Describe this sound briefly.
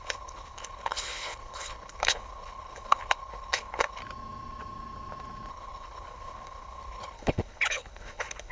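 Light clicks, taps and knocks of wooden model parts being handled and fitted together, with a few short bursts of noise.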